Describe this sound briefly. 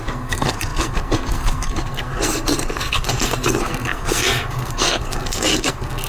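Close-miked chewing and biting of whole marinated shrimp, with crunching of the shells and many small wet clicks.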